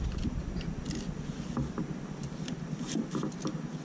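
Small plastic LEGO pieces clicking and tapping as they are handled and pressed onto clips, a few scattered sharp clicks over light rustling.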